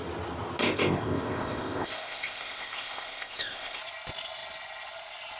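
Mung dal simmering faintly in a wide karahi, with two quick knocks about half a second in and a few light clicks later on.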